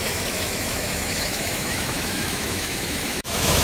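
Steady outdoor hiss, then after a brief break about three and a half seconds in, the louder, even rush of water pouring down a stepped cascade fountain.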